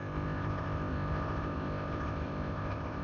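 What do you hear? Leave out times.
Failing 2015 Trane XR14 air-conditioner condenser.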